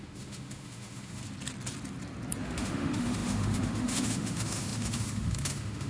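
A motor vehicle engine running nearby, its low hum growing louder from about halfway through. Scattered light crackles and clicks of leaves and stems being handled while picking.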